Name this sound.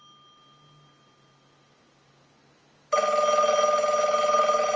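telephone bell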